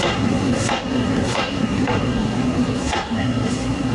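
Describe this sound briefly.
Cleaver chopping a red onion on a plastic cutting board.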